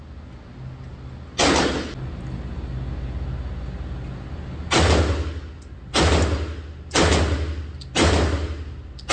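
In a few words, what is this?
pistol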